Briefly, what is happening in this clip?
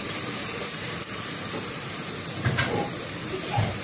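Food sizzling in hot oil in a pan, stirred with a spoon that now and then knocks and scrapes against the pan.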